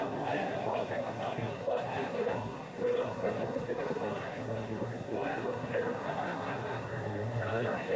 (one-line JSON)
{"title": "Lithuania - North Pier at Night", "date": "2016-07-30 00:21:00", "description": "Recordist: Anita Černá\nDescription: Night recording on the pier. People talking, subtle water sounds and wind. Recorded with ZOOM H2N Handy Recorder.", "latitude": "55.30", "longitude": "21.01", "timezone": "Europe/Vilnius"}